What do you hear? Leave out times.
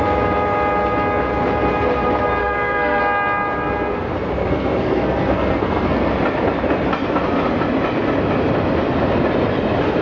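Conrail diesel freight locomotives passing close by, sounding an air horn in long, long, short, long blasts, the grade-crossing pattern.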